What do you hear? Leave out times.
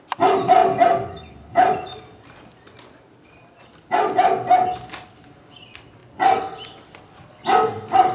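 Dog barking.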